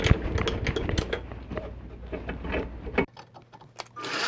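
Clicks and light rattles from a benchtop mini mill's handwheels being turned, then, about four seconds in, the mill's spindle motor starts and spins up to a steady whine, the loudest sound here.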